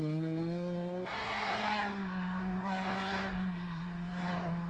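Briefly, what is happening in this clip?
Rally cars driven flat out, one after another. Their engines rev high and drop sharply on gear changes and lifts.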